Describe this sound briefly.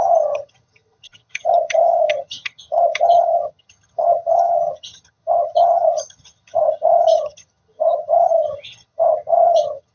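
Spotted dove cooing.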